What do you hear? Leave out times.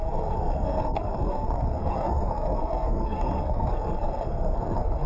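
Car driving on a rain-wet highway: a steady low rumble of road and tyre noise.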